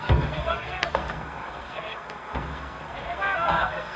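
Distant shouts and calls from players on a soccer field, over a low rumble, with one sharp thump about a third of a second in.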